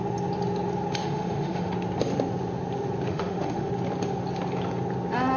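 Two eggs frying in oil on a flat pan: a steady sizzle with a few sharp pops scattered through it, over a steady low hum.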